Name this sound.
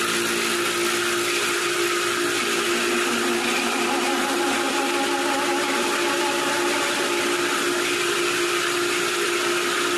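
boring machine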